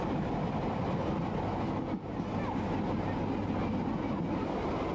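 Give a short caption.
The Southerner express passenger train running along the line, heard from on board: a steady rumble of its wheels on the rails.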